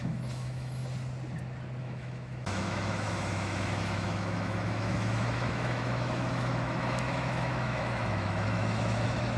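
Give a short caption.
Heavy diesel engines of road-construction machinery running, their tone shifting several times.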